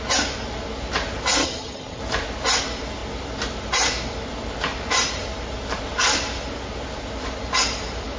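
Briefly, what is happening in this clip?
Knife cutting through mustard greens onto a cutting board.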